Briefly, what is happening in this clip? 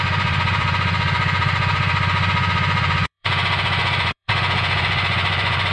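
An engine running steadily at one constant speed, with no revving.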